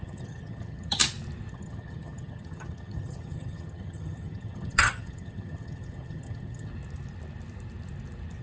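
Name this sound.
simmering pot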